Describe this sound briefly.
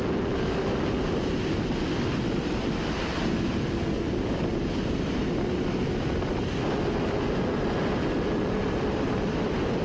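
Honda CBR1000RR's inline-four engine held at high revs at speed, under heavy wind rush on the microphone.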